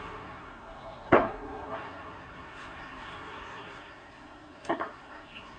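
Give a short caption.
Small objects being set down and handled on a bed tray.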